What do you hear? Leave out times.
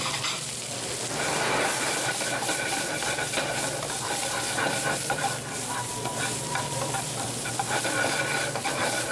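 Fish fillets, carrots, garlic and herbs sizzling steadily in hot grapeseed oil in a sauté pan, with metal tongs clicking and scraping against the pan as the food is turned.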